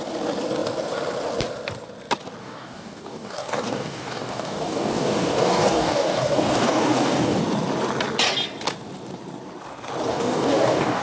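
Skateboard wheels rolling on concrete pavement, a steady rolling noise that swells and fades. Several sharp clacks of the board cut through it, two of them close together about eight seconds in.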